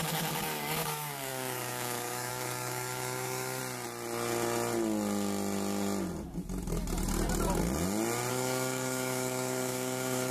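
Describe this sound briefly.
Portable fire pump engine revved hard.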